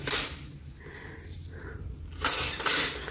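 Philips two-slot toaster's bread-carriage lever being pushed down and springing back up with a clattering click, once at the start and again about two and a half seconds in.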